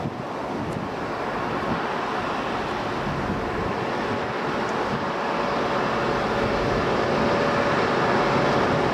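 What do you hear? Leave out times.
Class 66 diesel-electric freight locomotive approaching and passing at the head of a loaded wagon train, its EMD two-stroke V12 diesel engine a steady drone.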